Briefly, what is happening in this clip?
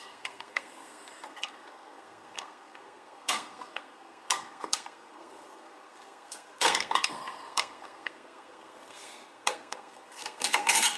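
Gloved hands handling metal parts at a burner's steel junction box and armored cable: scattered, irregular clinks, clicks and rattles that come in clusters.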